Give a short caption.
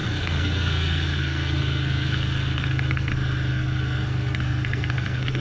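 1988 Ducati Paso 750's air-cooled V-twin running at a moderate cruise, heard from the saddle with wind rush on a helmet camera. The engine note steps down and back up several times as the throttle and gears change.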